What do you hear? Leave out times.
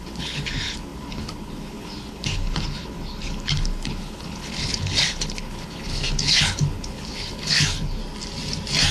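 Kitchen knife slicing raw meat into strips on a bamboo cutting board.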